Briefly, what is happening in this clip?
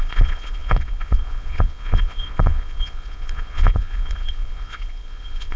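Mountain bike descending a rough trail, recorded on a camera riding with it. Heavy wind rumble on the microphone is broken by frequent irregular knocks and rattles from the bike jolting over the ground.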